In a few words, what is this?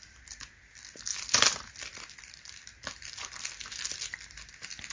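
plastic wrap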